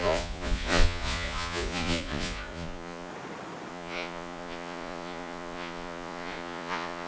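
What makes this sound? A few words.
voices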